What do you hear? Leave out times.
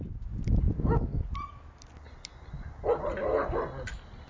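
Dog barking in three loud bursts.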